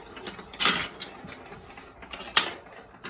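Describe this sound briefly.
Balls rolling and clattering through a plastic block marble run: a running rattle as they spin round funnels and along tubes, broken by many sharp clicks and knocks as they drop from piece to piece.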